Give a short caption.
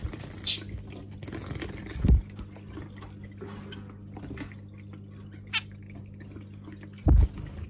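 Electric pet water fountain running, water streaming from its spout into the bowl over a steady low pump hum. Several sudden splashes break in as a zebra finch bathes in it.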